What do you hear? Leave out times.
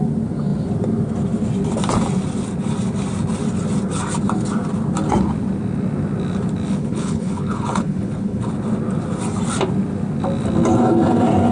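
A paper spacer rubbing and rustling as it is slid and handled between a 3D printer's nozzle and its tape-covered build plate while the bed is levelled, with scattered small clicks over a faint steady hum.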